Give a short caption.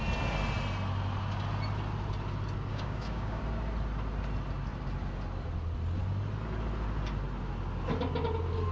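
Ford 8N tractor's four-cylinder engine running steadily as the tractor and its Dearborn loader move about. Occasional knocks and rattles come through.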